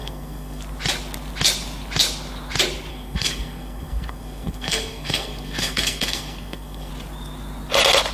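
Airsoft rifles firing: single shots about every half second for several seconds, then a short rapid burst near the end, the loudest of all.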